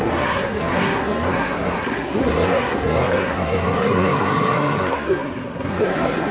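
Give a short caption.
Leaf blower engine being throttled up and down, its pitch rising and falling several times.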